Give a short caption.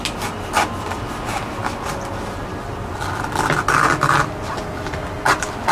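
Kitchen knife cutting and levering into a durian's spiky husk.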